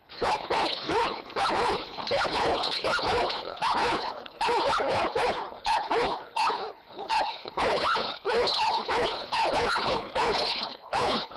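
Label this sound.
dog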